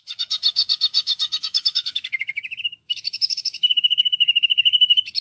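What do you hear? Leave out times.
Cucak ijo (green leafbird) singing loudly in a long run of varied phrases: clear held whistles, fast trills and quick chattering notes.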